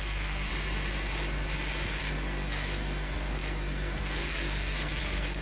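Spark gap between relay contacts sizzling as it fires continuously from a camera-flash high-voltage circuit, the hiss cutting out briefly several times from about one and a half seconds in.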